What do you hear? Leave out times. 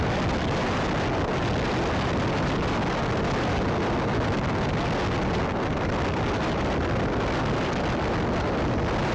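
Loud, steady rush of wind on the microphone over the running noise of a moving sleeper train.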